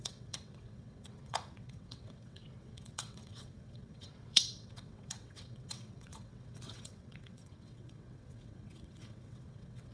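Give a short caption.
Clear slime being folded and kneaded by hand.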